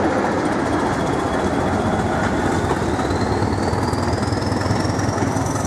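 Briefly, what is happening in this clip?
Hastings Class 202 'Thumper' diesel-electric multiple unit pulling away and running past, its English Electric diesel engine thumping under load over the clatter of the wheels on the rails.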